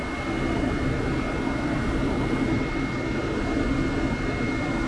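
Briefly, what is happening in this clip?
Electric commuter train approaching from a distance: a steady rumble with a thin, high whine held at one pitch.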